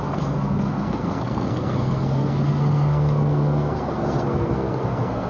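A road vehicle's engine hum passing close by, growing to its loudest a little past halfway and then easing off.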